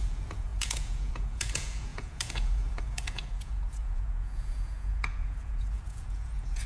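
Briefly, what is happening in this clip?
Oil filter cutter being turned around the steel can of a used spin-on oil filter, cutting it open with sharp clicks at irregular intervals. A steady low hum runs underneath.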